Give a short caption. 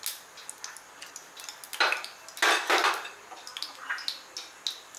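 Kitchen clatter: scattered clinks and knocks of dishes and utensils.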